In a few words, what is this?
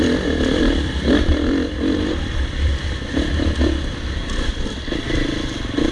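dirt bike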